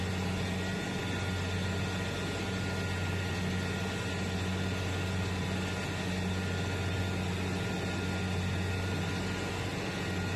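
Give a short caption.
Rice combine harvester running steadily as it cuts ripe rice: a loud, even engine hum with steady higher machine tones above it.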